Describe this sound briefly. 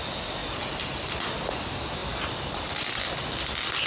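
Wrapping on an L.O.L. Surprise ball crinkling and tearing as it is peeled open by hand: a few faint clicks.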